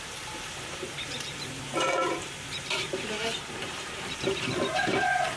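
Potato fries frying in hot oil in a metal pot, a steady sizzle, with a metal skimmer clinking and scraping against the pot as fries are lifted out; a louder knock about one and a half seconds in.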